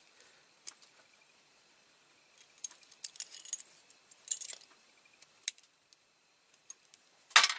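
Small metal clicks and clinks as the diecast baseplate of a Corgi Toys Fiat 2100 model, with its axles and wheels, is handled, in scattered light taps and short rattles. Near the end comes a louder clatter as the parts are set down.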